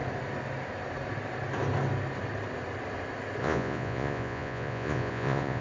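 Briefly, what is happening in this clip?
CNC rack cutting machine running, its cutter milling teeth into a metal rack bar: a steady low machine hum with scattered sharp clicks and clatters of metal chips.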